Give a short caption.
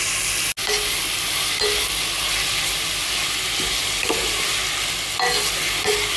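Sliced onions, garlic, ginger and green chilli sizzling steadily in hot coconut oil in a nonstick pan while being sautéed with a wooden spatula.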